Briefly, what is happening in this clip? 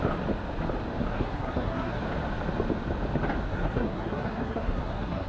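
Four-wheel-drive vehicle crawling over a rough, rocky wash trail: a steady rumble of tyres on rock and gravel with constant knocking and rattling.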